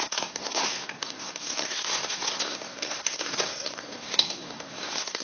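A plastic packet of dry vermicelli crinkling and crackling as it is torn open and the vermicelli inside is broken up by hand. It makes a continuous rustle of many small crackles.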